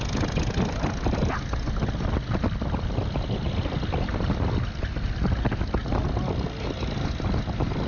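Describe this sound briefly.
Small vintage tractor engine running steadily as it tows a trailer, heard from the trailer, with uneven rattling and buffeting noise over it.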